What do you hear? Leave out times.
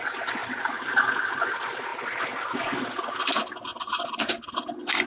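Metal lathe running with a drill bit in the tailstock chuck boring into a spinning steel bar, a steady sound.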